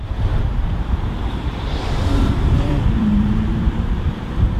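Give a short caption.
Ferrari F12 Berlinetta's V12 engine running at low speed in traffic.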